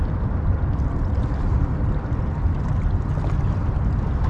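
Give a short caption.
Steady, gusting wind rumble on the microphone, with no voices.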